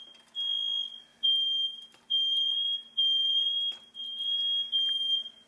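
Kitchen smoke alarm sounding a loud, shrill, high-pitched beep over and over, about one long beep a second with short gaps between. It has been set off while the chili is cooking on the stove.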